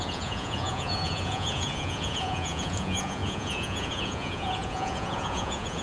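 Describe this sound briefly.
Downy woodpecker nestlings begging from inside the nest cavity while an adult feeds them: a continuous high, rapid chattering of short notes.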